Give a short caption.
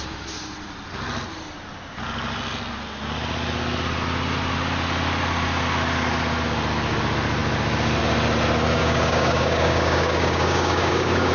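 Diesel engine of a 6x6 truck-trial truck working hard over rough ground.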